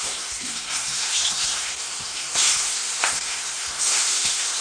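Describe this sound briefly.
Pieces of turmeric-and-salt-rubbed aar catfish sizzling as they are dropped one at a time into smoking-hot mustard oil in a kadai. The hiss jumps louder several times as more pieces go in, with sharp pops and spits from the frying fish.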